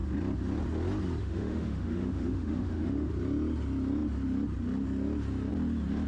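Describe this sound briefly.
Can-Am ATV engine running under way.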